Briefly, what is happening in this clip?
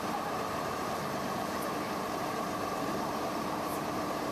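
Parked food truck running steadily: a continuous mechanical hum at an even level, with a steady whine held throughout.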